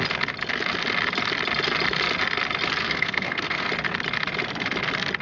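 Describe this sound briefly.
Rough rushing noise of wind and water on a sailboat under way, with a rapid crackly texture.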